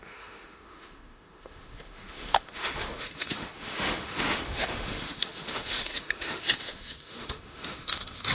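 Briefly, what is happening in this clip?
Irregular clicks, crackles and rustles of hands working among wet rocks, shells and seaweed in a rock pool.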